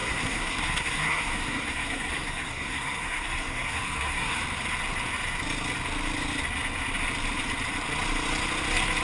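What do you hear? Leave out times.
Enduro motorcycle engine running on board as the bike is ridden over a gravel track, its note rising and falling with the throttle over a steady rush of noise.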